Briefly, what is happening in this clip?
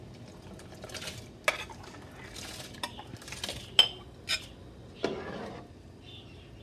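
Stainless steel slotted spatula scraping and clinking against a ceramic bowl as soaked basmati rice is pushed off it into a pot of boiling water.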